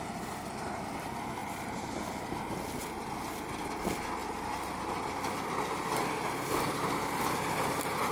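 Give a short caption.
Tractor engine running steadily under load while driving a PTO-driven Yapel DG 140 reaper-binder through standing crop, with the machine's cutting and binding mechanism adding frequent light clicks and rattles.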